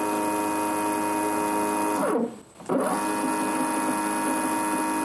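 Stepper motor on the Z-axis, driven at 1/16 microstepping, running at a steady speed with a whine of several pitched tones. Just under two and a half seconds in it slows to a stop, then ramps back up and runs steadily again.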